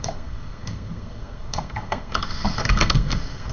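Keys tapped on a computer keyboard: a few scattered taps, then a quicker run of them in the last second and a half.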